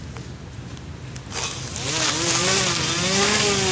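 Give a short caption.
Homemade push mower's 775 DC motor spinning its blade into tall grass.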